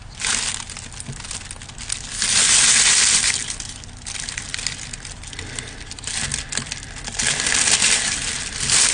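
Thin plastic bag crinkling and rustling as it is handled and pulled at, in swells: a loud stretch about one and a half to three and a half seconds in and another building up near the end.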